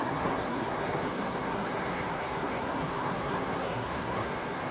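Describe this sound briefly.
Outdoor ambience: faint small birds chirping over a steady low rumble that slowly fades away.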